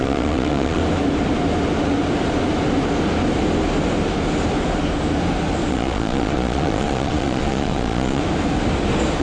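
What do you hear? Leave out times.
Metro car running noise heard inside the car as the train pulls out and runs into the tunnel.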